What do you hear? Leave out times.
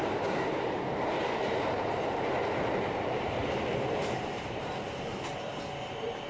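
Kintetsu electric train running, heard from inside the carriage: a steady rumble of wheels and running gear, with a few faint clicks from the rails.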